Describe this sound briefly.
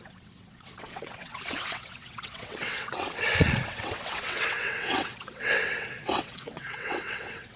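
An English springer spaniel paddling through pond water: faint, repeated lapping and splashing.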